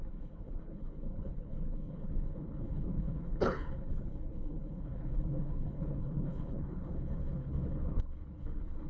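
Cummins ISC diesel engine of a 2002 Blue Bird CS transit bus running with a steady low drone, heard from inside the passenger cabin. A short burst of noise comes about three seconds in, and a sharp click near the end, where the engine note changes.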